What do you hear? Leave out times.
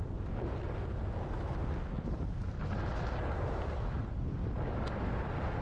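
Wind buffeting the microphone of a camera on a skier moving fast downhill, over the hiss and scrape of skis on groomed, packed snow that swells and eases as the skier turns.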